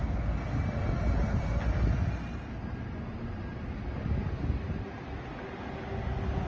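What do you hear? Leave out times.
Single-deck buses' engines running as they turn and pull away, amid street traffic.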